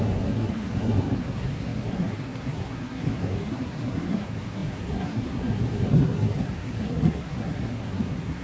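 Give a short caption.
Steady rain.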